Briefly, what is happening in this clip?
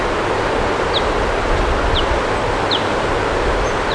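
Outdoor ambience.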